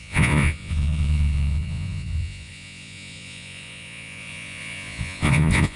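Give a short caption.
Paramotor engine throttling up.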